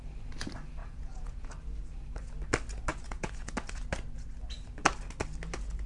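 A deck of tarot cards being shuffled by hand: irregular sharp clicks and flicks of cards against each other, coming more often from about halfway.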